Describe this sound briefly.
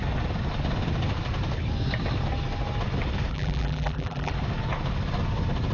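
Small fishing boat's engine running with a steady low drone while the crab pot line is hauled aboard. Short high squeaks come and go over it.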